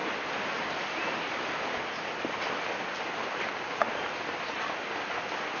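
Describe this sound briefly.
Steady rain, an even hiss.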